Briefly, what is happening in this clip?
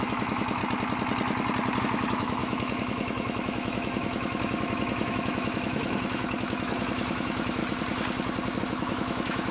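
Portable drum concrete mixer's small engine running steadily, with the drum turning a load of gravel and wet cement.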